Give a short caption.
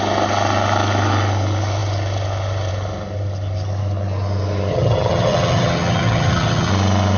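Rescue helicopter flying nearby, its rotor and turbines making a steady low beat under a rushing whine.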